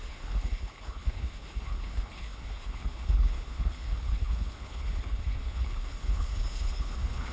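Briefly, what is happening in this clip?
Wind buffeting the microphone as a skier glides downhill, a gusty low rumble.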